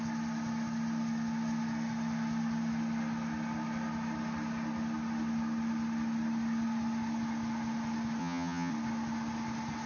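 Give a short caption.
Fiber cement board making machine running: a steady mechanical hum of two low tones from its drives and rollers.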